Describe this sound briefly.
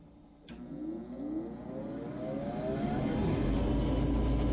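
Goodman gas furnace motor starting with a click and spinning up.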